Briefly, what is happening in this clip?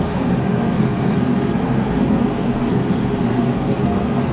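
A steady low hum with hiss, under faint rubbing of a small 3D-printed plastic part being sanded by hand on sandpaper.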